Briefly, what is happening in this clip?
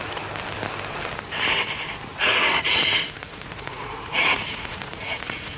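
A woman's sharp, frightened gasps.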